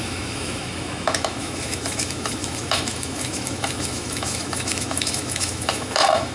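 Scattered sharp clicks and light metallic clinks of small parts and tools handled against a MacBook Pro's aluminium case during disassembly. The loudest are a double knock past the middle and another click near the end.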